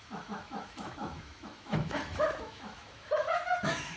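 A dog yipping and whining in a quick series of short calls, ending in one longer whine near the end. A sharp knock sounds about two seconds in, and another just before the end.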